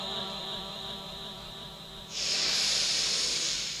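The echo of the reciter's last sung note dies away through the PA system's reverberation. About two seconds in comes a loud breathy hiss lasting about a second and a half: the reciter drawing a deep breath into the microphone before the next verse.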